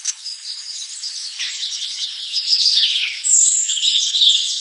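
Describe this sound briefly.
A songbird singing in long phrases of rapid high trills and chirps, with short pauses between the phrases.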